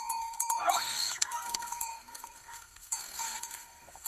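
Several short, drawn-out vocal calls that rise and fall in pitch, over a steady high ringing tone.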